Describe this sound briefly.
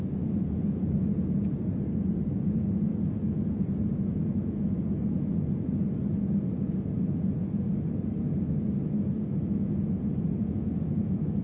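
Cabin noise inside an Embraer ERJ-145LR regional jet on approach: the rear-mounted Rolls-Royce AE 3007 turbofans and the airflow make a steady, low, even rumble with no change in pitch.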